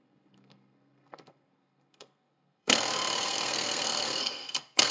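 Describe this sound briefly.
Pneumatic impact wrench pulling wheel studs into a disc brake rotor hub.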